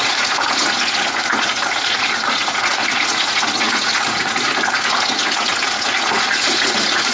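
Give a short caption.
Breaded oysters deep-frying in lard: a steady, dense sizzle of bubbling fat with fine crackling.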